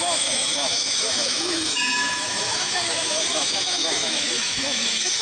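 Background voices of several people talking over a steady hiss. A short, high tone sounds once about one and a half seconds in.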